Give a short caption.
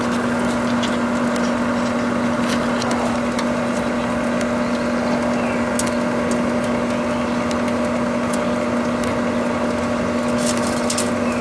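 A 1984 Kenmore microwave oven running with a steady hum while an easy button burns inside it, with a few sharp pops from the burning plastic.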